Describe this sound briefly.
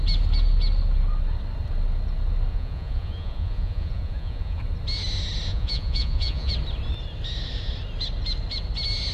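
Burrowing owl calling.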